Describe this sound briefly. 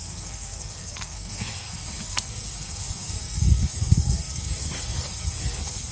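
Insects chirring in a steady, unbroken high-pitched drone.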